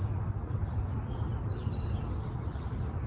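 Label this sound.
ambience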